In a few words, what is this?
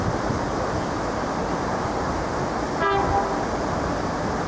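train horn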